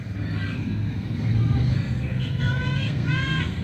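High-pitched shouts and calls, mostly in the second half, over a steady low rumble.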